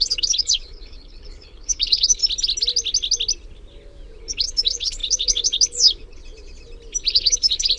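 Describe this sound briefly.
European goldfinch singing.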